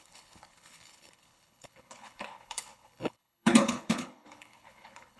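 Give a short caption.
Kitchen faucet running steadily into a stainless steel sink, the stream splashing over hand-mixer beaters as they are washed. Before it, faint clicks and a couple of louder knocks.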